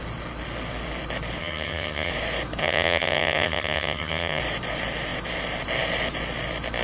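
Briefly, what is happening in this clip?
Power-line interference received by a Kenwood transceiver in AM mode and heard through its speaker.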